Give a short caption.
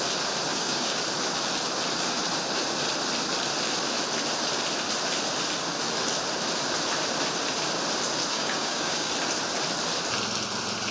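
Heavy rain falling steadily on paving and foliage, a dense even hiss of drops.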